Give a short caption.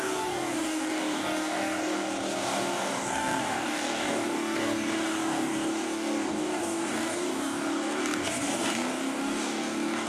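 Engines of two mud-bog trucks running hard at high revs, the pitch dipping and climbing again several times as the drivers work the throttle with their big lugged tires spinning in deep mud.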